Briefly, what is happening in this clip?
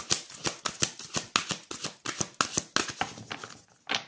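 An oracle card deck being shuffled by hand.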